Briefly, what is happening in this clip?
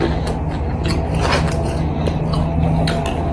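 Mouth chewing and crunching fried green bean fries: quiet, irregular crisp crunches.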